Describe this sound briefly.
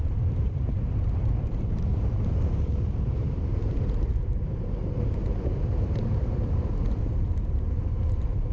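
Wind buffeting a bicycle-mounted GoPro's microphone on a fast downhill run: a loud, steady low rumble and rush of air.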